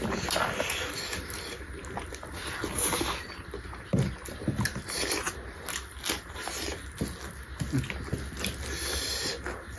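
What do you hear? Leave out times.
Close-miked eating of beef curry and rice: chewing and wet mouth sounds, broken by scattered short clicks.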